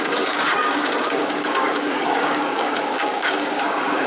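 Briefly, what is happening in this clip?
Crinkling, rustling and peeling of vinyl transfer tape and its paper backing, handled and pressed on a plastic table.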